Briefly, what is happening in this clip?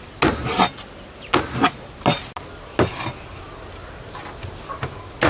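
Meat cleaver chopping quail into pieces on a wooden cutting board: irregular sharp chops, some in quick runs of two or three, others single with short pauses between.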